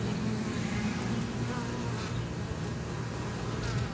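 A honey bee colony in an opened nuc hive buzzing in a steady hum.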